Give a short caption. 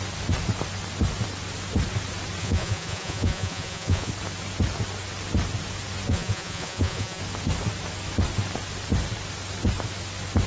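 Heartbeat sound.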